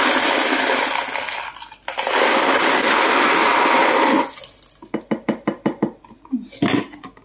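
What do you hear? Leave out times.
Crystals of white rock sugar poured from a cardboard box into a glass jar of cut fruit: a continuous rattling pour in two long runs.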